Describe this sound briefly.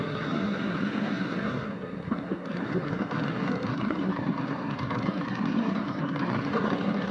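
Multi-engine modified pulling tractor's engines running steadily.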